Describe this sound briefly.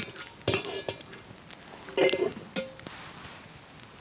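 Light metallic clinks and knocks from an aluminium camping kettle, its wire handle and lid rattling as it is handled and lifted off a small campfire.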